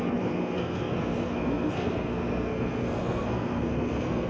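Steady, loud rumbling background noise of a large terminal hall, with no single clear source standing out.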